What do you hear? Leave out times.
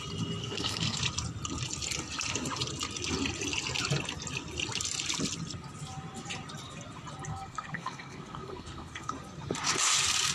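Wheat grains being washed by hand in a plastic tub of water: swishing and sloshing.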